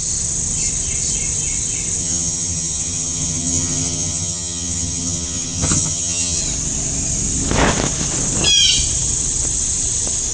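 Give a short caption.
Steady high-pitched drone of a summer insect chorus, like crickets or katydids.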